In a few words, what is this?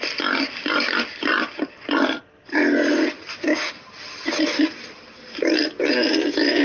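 pig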